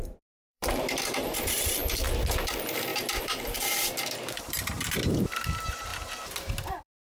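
Ratchet and socket extension clicking and rattling as a nut is run down onto a stud: dense, irregular metallic clicks, broken twice by short dead silences.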